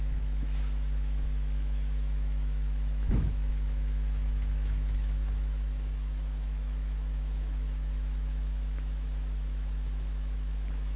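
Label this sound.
electrical hum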